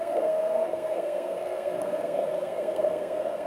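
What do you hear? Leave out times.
Steady whirring vehicle noise, as heard from a car on the road, with small rises and falls in pitch.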